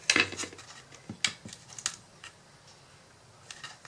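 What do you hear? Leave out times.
Hands rubbing and smoothing a glued paper lining down inside an MDF wood frame.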